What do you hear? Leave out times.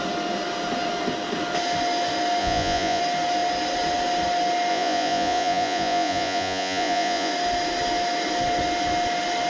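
Vacuum cleaner running steadily with a constant whine while its hose nozzle is drawn over the carpet of a cat scratcher.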